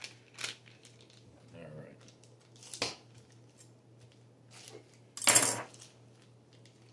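Plastic cheese packet being handled and cut open: a few light clicks and rustles, then a loud, short rip of the plastic about five seconds in.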